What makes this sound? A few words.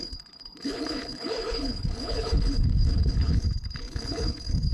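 reel drag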